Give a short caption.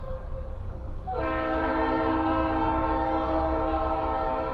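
Locomotive air horn sounding one long, steady multi-note chord.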